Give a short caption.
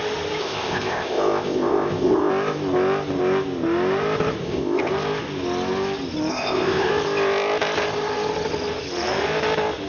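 Holden Commodore ute doing a burnout.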